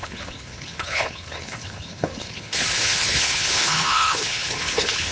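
Ginger, garlic and dried red chilli paste frying with onions in hot oil in a steel wok, stirred with a metal spatula. A few light spatula taps come first, then about two and a half seconds in a loud sizzle starts and keeps going.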